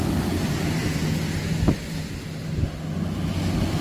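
Wind buffeting the microphone over surf on a beach, a steady low rumble, with a sharp knock about two seconds in.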